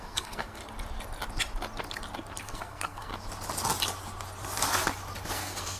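Close-miked chewing: wet smacking and clicking mouth sounds of someone eating a spicy pounded long-bean salad, with a short rustle about five seconds in.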